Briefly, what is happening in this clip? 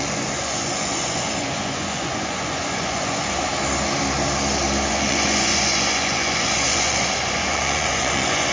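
CASA C-212 Aviocar's twin Garrett TPE331 turboprop engines running while the aircraft taxis in toward the stand: a steady propeller drone with a high turbine whine.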